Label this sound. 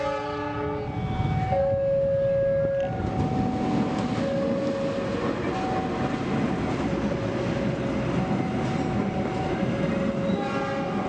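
train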